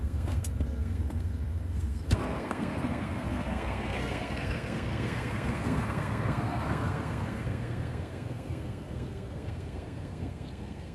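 Motor vehicle noise: a low engine rumble that cuts off suddenly about two seconds in. A rushing road noise takes its place, swells, then slowly fades away.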